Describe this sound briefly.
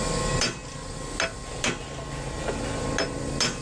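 Hammer blows on a steel pipe used as a drift, driving a new ball bearing into the front wheel hub of a Bajaj RE three-wheeler: sharp metal knocks, singly and in pairs, with pauses between groups.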